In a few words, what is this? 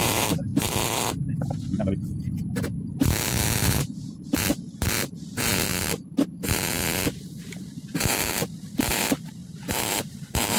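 welder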